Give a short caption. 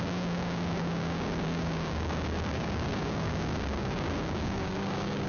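Motor of the small low-flying aircraft carrying the camera, heard from on board: a loud, steady drone whose pitch wavers and shifts a little now and then, over a rush of air noise.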